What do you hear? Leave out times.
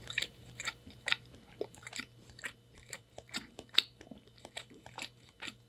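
Close-miked hands tearing soft chiffon cake apart.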